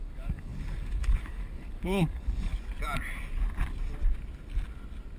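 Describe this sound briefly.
Shallow water splashing and sloshing around a hooked bull shark.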